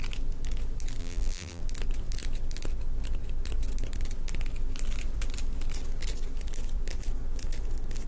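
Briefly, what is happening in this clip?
Long fingernails scratching and rubbing over a black bumpy rock close to the microphone: a dense, continuous run of quick crackly scrapes and clicks. A steady low hum runs underneath.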